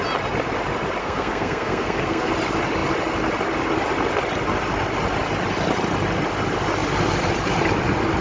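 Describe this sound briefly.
Steady road and engine noise of a moving car heard from inside the cabin, with a few brief knocks.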